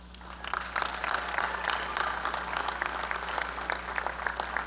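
Crowd applauding, with many hands clapping. It starts about half a second in and thins out toward the end.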